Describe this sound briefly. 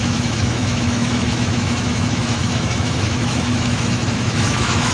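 Chicken pieces sizzling in an enamel pot, with a few louder stretches of noise as they are stirred with a wooden spoon, over a steady low hum.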